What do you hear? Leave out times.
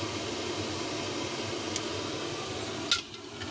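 Hot oil sizzling steadily as finger fries deep-fry in a kadhai.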